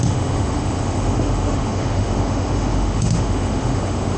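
Two quick double clicks about three seconds apart, over faint room tone, with a third pair starting right at the end.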